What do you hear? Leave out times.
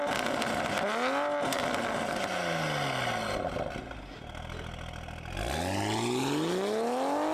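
Toyota MK5 Supra's 3.0-litre turbocharged B58 straight-six revved repeatedly while standing, through a valved catback exhaust and catless downpipe with the valves open.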